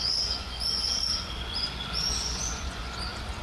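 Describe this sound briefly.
Small birds chirping.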